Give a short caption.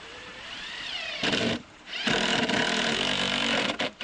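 DeWalt cordless drill driving screws into wood: the motor winds up with a rising whine.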